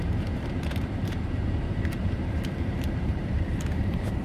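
Steady low rumble inside a car cabin, with scattered light clicks.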